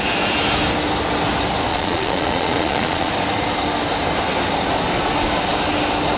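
Steady background noise of a large exhibition hall, with a low steady hum that breaks off and resumes several times.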